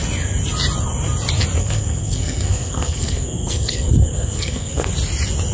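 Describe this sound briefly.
Forest-trail ambience while walking: a steady high-pitched insect drone over a low rumble of footsteps and camera handling.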